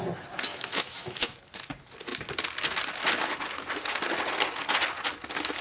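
Large sheets of paper rustling and crinkling as they are handled and folded on a table, a steady run of quick crackles.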